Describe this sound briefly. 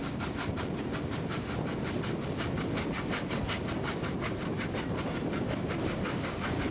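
Steam-hauled heritage passenger train running over rail joints and pointwork: a fast clickety-clack of carriage wheels, heard from an open carriage window, with a faint squeal of wheels on the curve.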